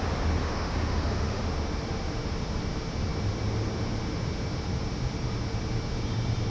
"Round midnight first day of students college closing in the time of COVID19" Soundscape
Chapter CXXII of Ascolto il tuo cuore, città. I listen to your heart, city
Sunday, August 2nd 2020, four months and twenty-two days after the first soundwalk (March 10th) during the night of closure by the law of all the public places due to the epidemic of COVID19.
Start at 00:55 a.m. end at 01:29 a.m. duration of recording 33’47”
The students college (Collegio Universitario Renato Einaudi) closed the day before for summer vacation.
About 30 minutes of this recording are recorded on video too (file name )
Go to previous similar situation, Chapter CXXI, last day of college opening
Piemonte, Italia